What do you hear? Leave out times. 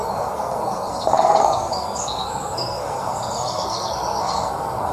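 Songbirds chirping and trilling throughout over a steady low background hum.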